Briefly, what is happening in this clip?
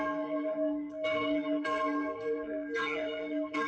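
Church bells rung by hand, heard close up in the tower: one bell struck in rapid, steady strokes, its tones ringing on between strokes.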